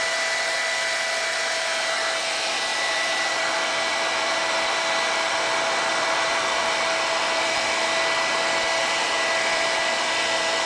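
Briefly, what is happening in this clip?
Handheld hair dryer running steadily: a rush of blown air with a steady whine. It is heating a vinyl sticker to soften its adhesive for peeling.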